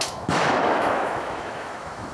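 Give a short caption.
Boberg XR9-S 9mm compact pistol being fired.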